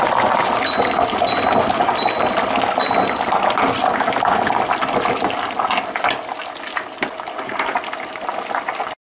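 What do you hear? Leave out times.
Seaweed soup boiling hard in a stainless steel pot: a steady rush of bubbling with many quick crackling pops.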